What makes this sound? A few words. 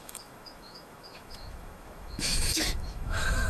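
exhale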